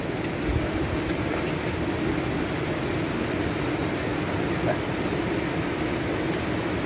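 A river rushing steadily, with a couple of faint knocks about a half and four and a half seconds in.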